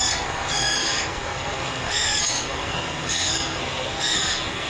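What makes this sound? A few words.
lovebird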